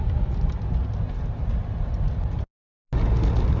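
Trabant driving at motorway speed, heard from inside the cabin: a steady, loud low rumble of engine and road noise. The sound cuts out abruptly for about half a second, about two and a half seconds in, then the same rumble resumes.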